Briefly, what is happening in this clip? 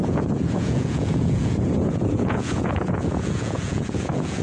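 Wind buffeting the microphone as a steady, gusting low rumble, with sea surf breaking beneath it.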